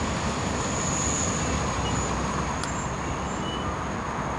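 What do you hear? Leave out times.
Freight train's last open wagons rolling away over steady road traffic noise.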